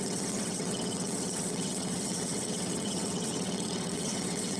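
A fishing boat's engine idling with a steady, even hum.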